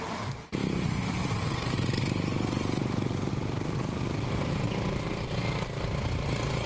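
Small motorcycle engine running steadily while being ridden, heard from the rider's seat; the engine sound starts abruptly about half a second in.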